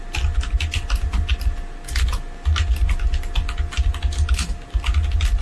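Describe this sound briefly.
Typing on a computer keyboard: a run of quick, uneven keystroke clicks with short pauses between bursts, and a faint steady hum underneath.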